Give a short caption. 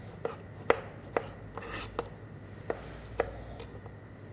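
Kitchen knife dicing tomatoes on a cutting board.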